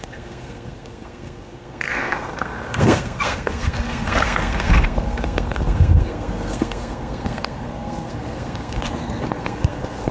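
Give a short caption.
Rustling and scraping of clothing or handling noise.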